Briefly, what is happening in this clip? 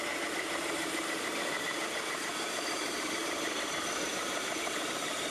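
Shop-built variable-speed band saw with a metal-cutting blade running and sawing through half-inch steel plate: a steady machine hum with blade noise.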